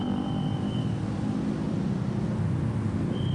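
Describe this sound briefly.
Car and motorcycle engines running in slow, queued traffic.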